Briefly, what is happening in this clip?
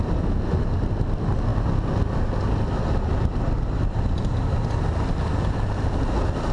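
Honda XRE 300's single-cylinder engine running steadily while riding a dirt road, with wind buffeting the microphone.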